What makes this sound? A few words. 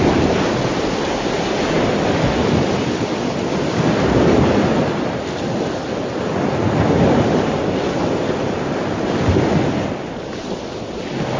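sea waves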